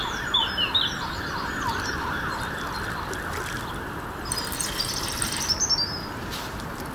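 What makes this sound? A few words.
fishing reel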